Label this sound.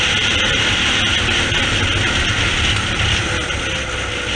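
go-kart engine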